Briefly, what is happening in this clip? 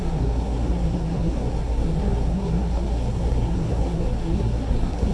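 Steady road and engine noise inside a vehicle cruising at highway speed, heavy in the low end.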